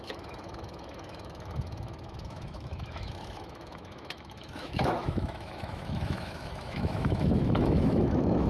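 Wind on the microphone and tyre noise from a fat bike ridden on asphalt, with one sharp knock about halfway through; the rushing noise swells over the last few seconds and is loudest near the end.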